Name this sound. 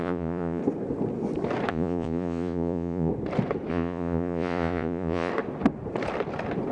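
fireworks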